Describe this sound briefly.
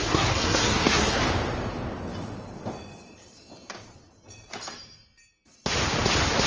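Roof-mounted M2 .50-calibre heavy machine gun firing two short bursts.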